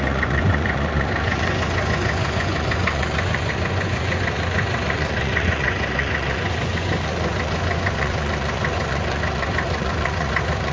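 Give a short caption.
Motor boat's engine running steadily underway, a constant low hum.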